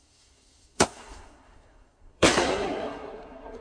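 Weco firework going off: a sharp crack about half a second in, then a much louder bang about a second and a half later that dies away in a long echo.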